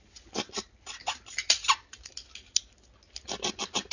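Red snow crab shells being cracked and pulled apart at the table: an irregular run of sharp clicks and cracks.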